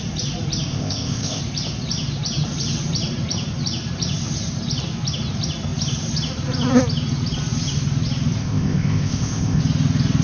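Insects chirping in a fast, even pulse of about five a second, with a slower swelling buzz over it, until about two-thirds of the way through. Beneath them runs a low steady rumble that grows louder near the end, and there is a single short sharp sound about halfway through.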